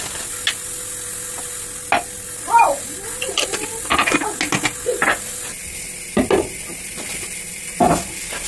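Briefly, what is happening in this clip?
Dried thyme rustling as it is poured from a bowl into a glass spice jar.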